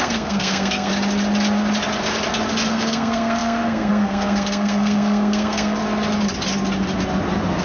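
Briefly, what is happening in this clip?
Nissan Primera Group F rally car's engine, heard from inside the cockpit, accelerating hard on a gravel stage.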